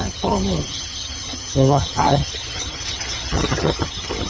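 A steady, high-pitched, pulsing chorus of night insects chirping, with two short bursts of low men's voices, about half a second and two seconds in. A few faint rustles come near the end.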